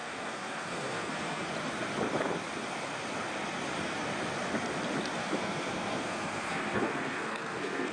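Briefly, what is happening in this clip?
Ocean surf washing over rocky tide pools at low tide: a steady rush of water.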